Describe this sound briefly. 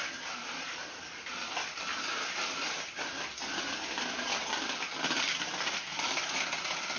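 Child's bicycle with training wheels rolling over tiles and paving, rattling and clinking with many small metallic clicks.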